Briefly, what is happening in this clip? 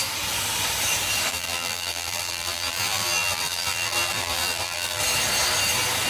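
Hand-held angle grinder grinding a steel plate: a continuous, loud, hissing grind that briefly eases off now and then as the disc is shifted on the work.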